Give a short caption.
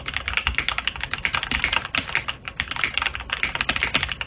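Continuous typing on a Tofu65 mechanical keyboard with lubed and filmed Gateron Ink Black V2 linear switches, a polycarbonate plate, O-ring mount and case and plate foam: a dense stream of keystroke clacks.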